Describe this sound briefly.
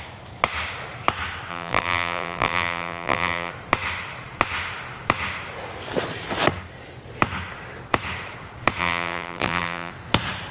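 An axe repeatedly striking the top of an upright wooden pole to drive it into the ground as a stake.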